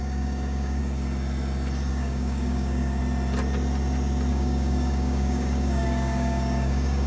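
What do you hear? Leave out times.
Kubota BX23S tractor-loader-backhoe's three-cylinder diesel engine running steadily under load while the backhoe digs at a tree stump's roots.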